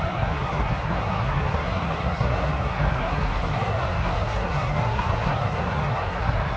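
Freight train boxcars rolling steadily past, a continuous noise of steel wheels on rail that holds an even level throughout.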